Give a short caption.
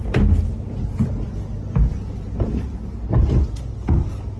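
Footsteps climbing carpeted stairs.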